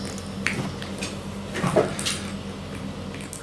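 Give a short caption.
Puppy gnawing and chewing on a chew stick, with snuffling breaths: a run of short, irregular chewing and sniffing sounds.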